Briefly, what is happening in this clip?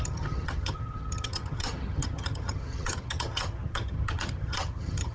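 Ratcheting wrench clicking as it turns the rear chain adjuster bolt on a Suzuki V-Strom 1000's swingarm to set chain slack.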